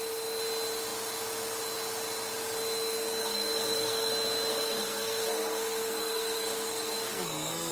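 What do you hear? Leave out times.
Bissell PowerForce Helix upright vacuum cleaner running with a steady motor whine.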